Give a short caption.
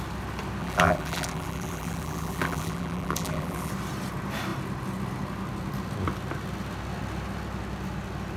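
Sparse light clicks and clinks from a telescopic fishing rod being handled, its metal line guides knocking together.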